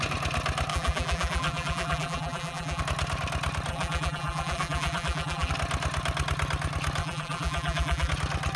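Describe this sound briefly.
Single-cylinder diesel engine of a two-wheel walking tractor running steadily under load while pulling a plough through a field, with a rapid, even chugging beat.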